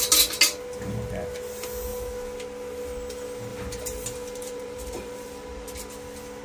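A quick burst of sharp clicks and rattles about half a second in, from a steel tape measure being handled, with a few fainter clicks later, all over a steady hum.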